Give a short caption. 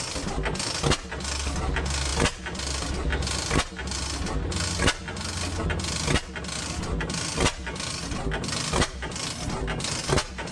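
Circa-1926 Reid Type A two-cycle hot-tube-ignition gas engine running steadily.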